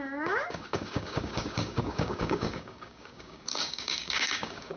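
A blade cutting through packing tape on a cardboard shipping box: a quick run of scratchy scraping strokes, then two loud rips as the tape and flaps are torn open near the end. A short voice sound that dips and rises in pitch at the very start.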